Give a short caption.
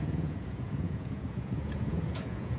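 Low, uneven rumble of passing motor traffic.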